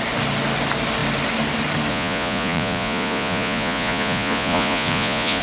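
Hot oil sizzling and crackling steadily as breaded potato-and-cheese croquettes deep-fry, with a couple of sharper pops near the end.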